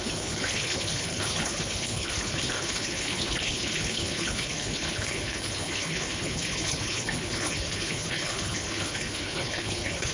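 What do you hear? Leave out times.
Steady sizzle of food frying in oil in a pan, with a few sharp knocks.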